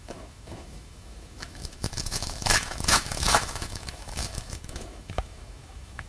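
A foil pack of 2018 Donruss Baseball cards being torn open by hand, the foil wrapper crinkling and ripping for about three seconds starting some a second in, loudest in the middle.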